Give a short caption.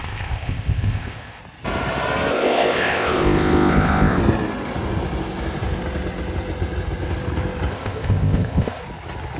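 Snowmobile engine running and being revved, its pitch rising and falling several times.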